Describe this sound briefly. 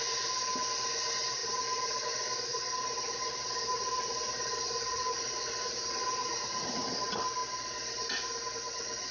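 Stand mixer running steadily, its motor whine holding one pitch as the beater turns through thick pound cake batter while sifted cake flour is added. A few light knocks sound over the hum.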